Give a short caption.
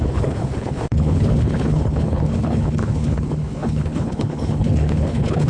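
Outboard motor of a small metal boat running steadily under way, a constant low hum, with wind buffeting the microphone.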